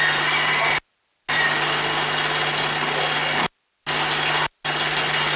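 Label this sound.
machine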